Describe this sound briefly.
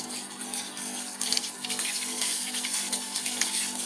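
Electric water pump running with a steady hum, while water from a garden hose sprays and splashes onto a motorcycle.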